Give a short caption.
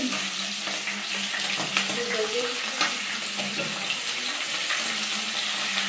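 Pre-boiled chicken pieces sizzling as they fry in hot oil with onions in a metal pot.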